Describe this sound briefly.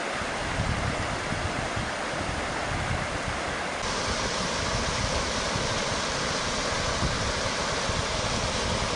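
Fátyol waterfall's water cascading down its limestone tufa steps: a steady rushing noise.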